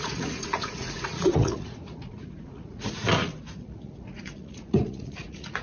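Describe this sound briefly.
Kitchen faucet running onto scallions held under the stream as they are rinsed.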